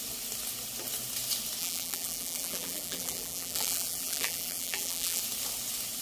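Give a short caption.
Pork cubes cooking in a wok.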